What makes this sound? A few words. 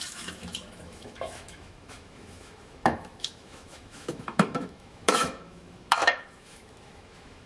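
water tap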